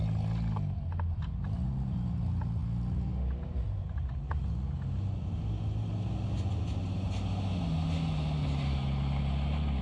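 Off-road vehicle engine revving up and down again and again while pushing through deep mud, holding steadier near the end, with a few sharp knocks over it.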